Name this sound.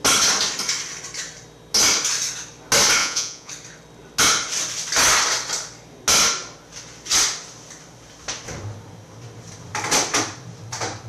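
kitchen items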